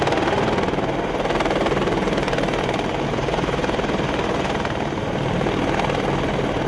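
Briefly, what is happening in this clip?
Apache attack helicopters hovering low nearby.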